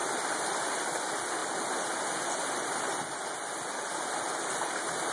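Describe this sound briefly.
Mountain brook rushing and splashing over boulders in a small cascade of white water, a steady roar.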